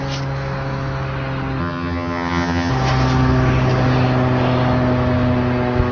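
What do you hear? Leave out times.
Federal STH-10 fire siren sounding, a steady multi-toned wail whose pitch slowly drifts downward.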